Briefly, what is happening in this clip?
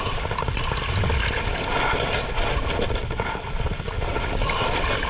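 Wind buffeting the microphone and water moving around a small fishing boat, a steady low rumbling noise broken by a few short knocks.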